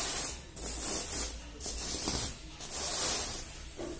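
A hand brushing across a reversible sequin cushion cover, the sequins flipping with a crisp swish on each stroke, several strokes in a row.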